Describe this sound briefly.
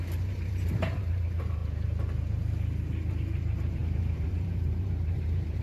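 Vehicle engine running with a steady low hum while driving slowly, heard from inside the cab, with scattered knocks and rattles.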